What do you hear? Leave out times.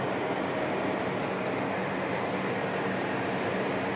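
Steady cockpit noise of an Embraer Phenom 100 in flight: a constant rush of airflow over the airframe mixed with the hum of its twin Pratt & Whitney PW617F turbofans.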